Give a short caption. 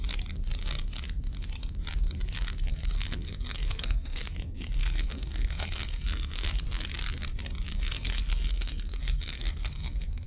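Car driving on a rough, narrow road, heard from inside the cabin: a steady low rumble of engine and tyres with frequent small rattles and knocks.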